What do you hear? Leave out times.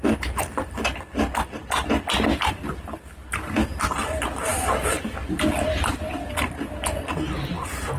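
Close-miked eating sounds: wet chewing of a mouthful of rice and pork curry.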